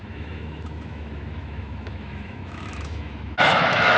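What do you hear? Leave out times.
Aircraft flying over on approach: for much of the time a steadier, quieter drone.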